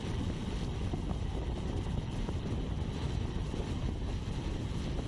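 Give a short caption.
Steady wind rush buffeting the microphone of a bike-mounted camera on a bicycle riding at about 38 km/h, with no break or change in loudness.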